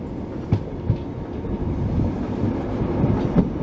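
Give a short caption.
Rumble of a passenger train rolling slowly on curved track, heard on board, its wheels clattering irregularly over rail joints and pointwork.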